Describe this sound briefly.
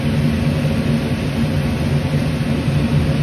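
A steady low mechanical hum, like a small fan motor, runs unchanged throughout.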